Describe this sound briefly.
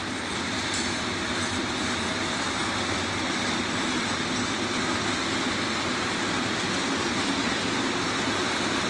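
A long container freight train's wagons rolling past on the rails.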